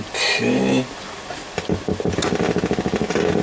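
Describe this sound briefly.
Hacker Super Sovereign RP75 transistor radio motorboating as power is applied. After a short downward swoop and a brief hum.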